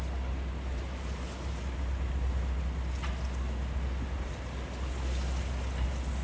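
Low, steady rumble of a yacht's engines, with wind on the microphone.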